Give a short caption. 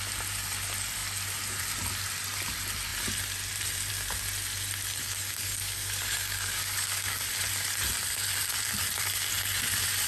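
Raw chicken pieces sizzling in hot oil in a non-stick frying pan with sautéed garlic and onion.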